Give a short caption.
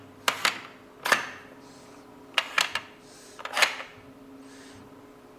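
Plastic toy car pieces of a sliding-block traffic puzzle being pushed along and knocking against each other and the plastic tray: irregular sharp clacks, often two or three in quick succession, with short pauses between moves.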